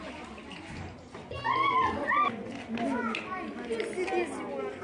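Children's voices overlapping as a group of schoolchildren talk among themselves, with one child's high voice loudest about one and a half seconds in.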